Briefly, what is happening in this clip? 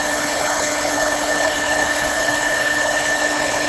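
Hot air gun running steadily, a rush of air with a constant motor tone, blowing on a wooden clock-base foot to soften the hide glue that holds it.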